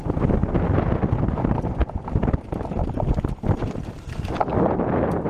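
Wind buffeting an action camera's microphone on a fast mountain-bike descent, with tyres rolling over dirt and loose rock and many sharp rattles and knocks as the bike goes over bumps.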